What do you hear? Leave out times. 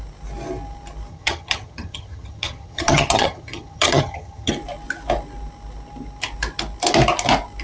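Small metal clicks from a domestic knitting machine's needle bed as stitches are bound off by hand with a transfer tool, one stitch at a time.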